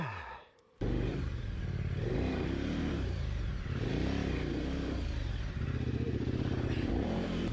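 KTM 1090 adventure bike's V-twin engine starting up about half a second in, then running and being revved up and down.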